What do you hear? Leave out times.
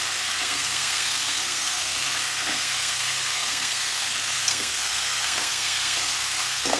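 Cubed potatoes and cauliflower florets sizzling steadily in hot mustard oil in a kadhai, just after going into the pan.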